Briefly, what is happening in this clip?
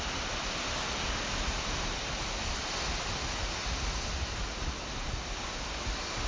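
Ocean surf breaking and washing ashore in a continuous rush of waves, with wind buffeting the microphone.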